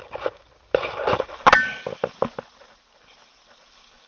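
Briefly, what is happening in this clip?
Leaves and thin branches rustling and crackling as hands push and pull through a dense shrub among tall dry grass, with a few sharp snaps of twigs.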